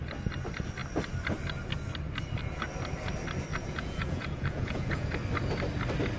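Mumbai suburban electric train running, a steady rumble with rapid, even clicking throughout.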